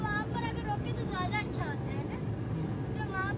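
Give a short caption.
Steady road and engine rumble inside a moving car's cabin, with indistinct voices talking over it.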